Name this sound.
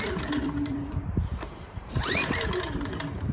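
pull starter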